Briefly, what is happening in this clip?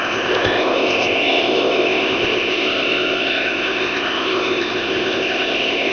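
Sound decoders in a pair of HO scale GE AC6000CW model locomotives playing a recorded sixteen-cylinder turbo diesel engine through small onboard speakers. It runs steadily.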